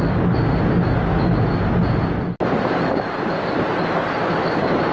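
Steady mechanical rumble, like machinery running, with a low pulse about twice a second. The sound cuts out for an instant about two seconds in, and a similar rumble without the regular pulse follows.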